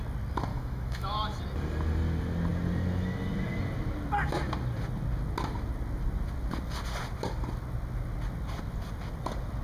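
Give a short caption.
Tennis ball being hit back and forth in rallies.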